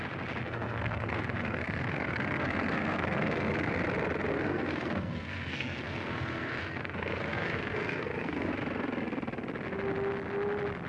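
Piston-engined fighter aircraft running at full power, a loud steady roar that dips briefly about five seconds in. Near the end a falling whine sets in, as of a plane diving away.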